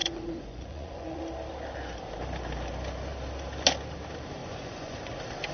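A car's engine and road noise heard from inside the cabin as the car picks up speed, with the engine note rising near the end. Two sharp knocks come through, the louder one about three and a half seconds in.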